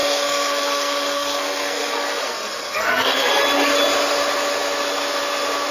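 Small electric mixer-grinder jar grinding roasted flaxseeds into powder. The motor runs, slackens, and is pulsed again about two and a half seconds in, spinning back up, then winds down and stops near the end.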